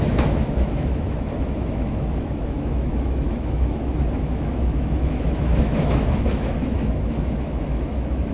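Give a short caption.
Passenger train running across a steel-girder bridge: a steady rumble of wheels on rails.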